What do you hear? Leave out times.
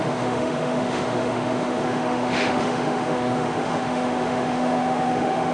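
Steady hum of a running machine with two constant tones, with a few light clicks and knocks scattered through it.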